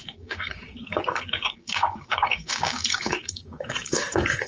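Close-up chewing of a mouthful of buffalo chicken mac and cheese, with irregular short mouth clicks and smacks.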